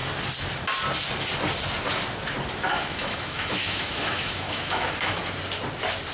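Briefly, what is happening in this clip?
Nylon bristle brush scrubbing a freshly machined cast-iron Chevy 350 engine block with soapy water, in irregular rasping strokes, washing out grinding and honing residue.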